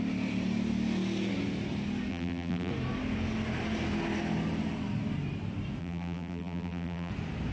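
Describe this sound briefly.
A motor vehicle engine running.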